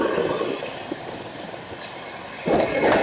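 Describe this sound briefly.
Street traffic heard from a moving bicycle: engines of passing trucks, cars and motorcycles over a steady rush of road and wind noise, jumping abruptly in level a couple of times.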